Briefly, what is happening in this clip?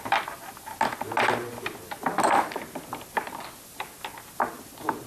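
Backgammon being played: dice rattled and thrown, and checkers clicked down on the board.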